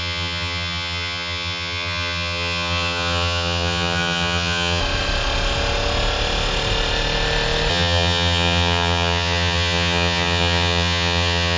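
Sport motorcycle's engine heard from the rider's seat, pulling in second gear at low speed: steady at first, then its pitch rises slowly over several seconds as the bike speeds up, and levels off. A low wind rumble on the microphone grows as the speed picks up.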